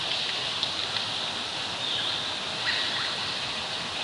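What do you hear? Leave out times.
Outdoor ambience among trees: an even, high-pitched hiss with a few faint chirps and ticks scattered through it.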